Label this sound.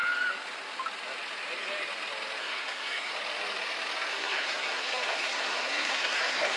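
car procession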